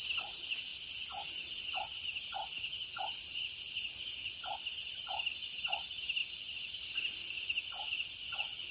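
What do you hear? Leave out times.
Night chorus of crickets and other insects: a dense, high, fast-pulsing trill, with faint short calls repeating in small groups underneath.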